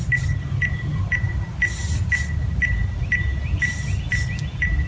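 Outdoor ambience: a faint high chirp repeating evenly about twice a second, with a pair of short hissing bursts every two seconds over a low rumble.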